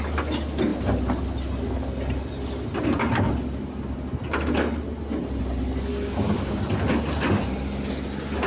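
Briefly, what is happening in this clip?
Kobelco hydraulic excavator's diesel engine running steadily under load while it digs soil, with frequent sharp clanks and knocks of the machine at work.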